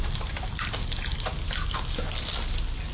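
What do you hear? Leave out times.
Soft, scattered small wet clicks and ticks as a piece of fried food is dipped and worked around in a small cup of sauce with a plastic-gloved hand.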